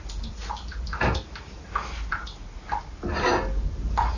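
Water dripping from a boiled crab held over its pot: a few faint, irregular drips and small ticks, one a little louder past the middle.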